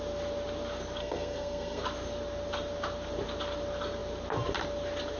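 A banana being peeled and broken by hand over a plastic Vitamix blender jar: faint handling ticks, then a few sharp knocks close together about four and a half seconds in as pieces drop into the jar. A steady faint hum runs underneath.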